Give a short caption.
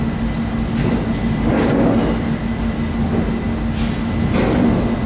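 A steel chisel struck with a carver's dummy (round-headed mallet), cutting into sandstone.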